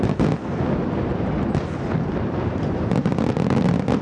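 Fireworks display: aerial shells bursting over a steady echoing rumble, with a few sharp bangs near the start and a fast run of cracks in the last second or so.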